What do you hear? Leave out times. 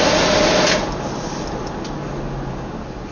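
Two-way radio static.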